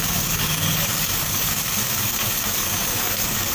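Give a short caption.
Chopped banana flower sizzling in hot oil in a wok as it is tipped in from a bowl.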